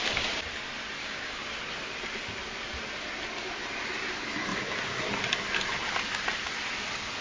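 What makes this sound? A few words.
model train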